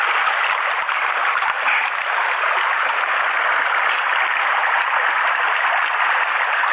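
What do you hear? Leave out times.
Shallow mountain stream running over rocks, a steady rush of water close by, with a few faint clicks of handling.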